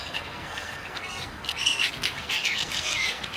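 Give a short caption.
A flock of gulls calling over and over, with many short harsh cries overlapping, screaming for food as they crowd together on the water.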